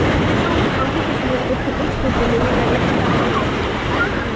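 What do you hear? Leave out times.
Small sea waves breaking and washing up over a shingle beach, with the background chatter of many bathers and some wind on the microphone.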